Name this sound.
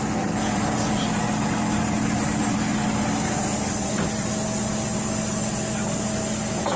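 cooking food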